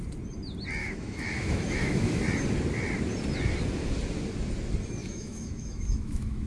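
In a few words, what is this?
crow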